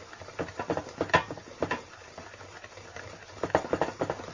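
Wire whisk beating a thick, creamy mixture in a stainless steel bowl, the wires clicking and scraping against the metal in quick, irregular strokes.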